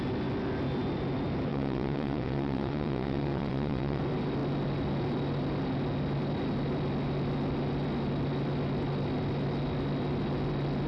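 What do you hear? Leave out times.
Airliner turbofan engine, heard from inside the cabin right beside it, spooling up to takeoff power.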